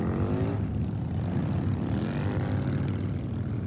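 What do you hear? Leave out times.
Motorcycle engines running after a brief silence.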